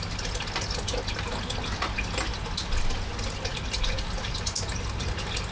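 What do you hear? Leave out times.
Light clicks and scrapes of a knife and plates as a cake is cut and a slice is served.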